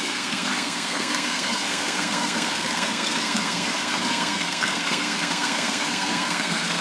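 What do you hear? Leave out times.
A stream of water pouring into a partly filled plastic tote reservoir, splashing steadily into the water.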